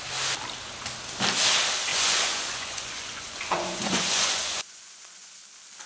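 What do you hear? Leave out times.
Fresh green beans sizzling loudly in a very hot wok as they are tossed in and stirred, the hiss swelling and easing.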